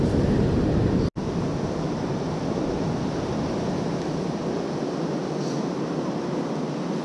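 Steady rushing noise of surf and wind on the beach, with a brief dropout about a second in.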